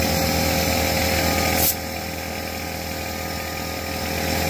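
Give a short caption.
Air compressor running steadily while a car tyre is filled with air at the valve stem. Three sharp clicks break it.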